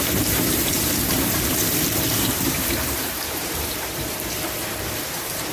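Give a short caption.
Steady rain falling and splashing onto a wet surface and puddles.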